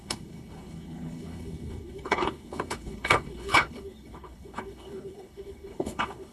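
Metal clinks and knocks as the rear swing arm and a spacer are worked onto the rear axle stud of a Honda Click 125 scooter, with a quick run of sharp clinks about two to three and a half seconds in.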